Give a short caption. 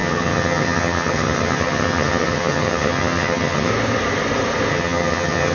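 Steady machine hum with several held tones.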